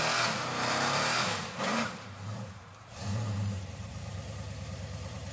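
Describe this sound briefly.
Big-block V8 of a Chevrolet C10 pickup revving hard through a burnout, its rear tyres spinning on the asphalt.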